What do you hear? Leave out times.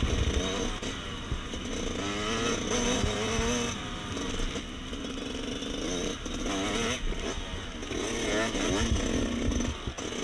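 Dirt bike engine running as the bike is ridden, its pitch repeatedly rising and falling as the throttle is opened and closed.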